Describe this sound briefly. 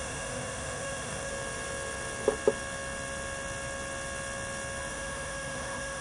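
Ultrasonic cleaner bath running with a steady electrical hum carrying several pitched tones.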